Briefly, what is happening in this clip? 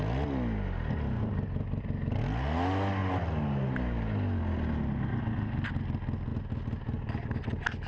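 Four-wheeler (ATV) engine working hard in deep snow as it climbs over a snowbank.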